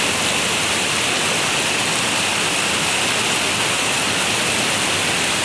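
Small waterfall pouring into a rocky river pool: a steady, even rush of falling water.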